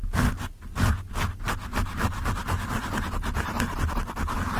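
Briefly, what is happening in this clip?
Fingertips and nails scratching roughly right on a foam microphone windscreen: a dense, fast scratchy rustle with a heavy low rumble from the pressure on the mic, broken by many brief pauses.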